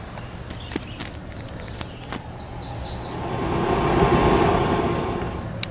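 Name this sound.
bird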